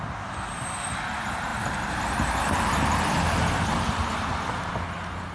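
Box ambulance driving past: engine rumble and tyre noise grow louder, peak about two and a half seconds in as it goes by, then fade as it moves away.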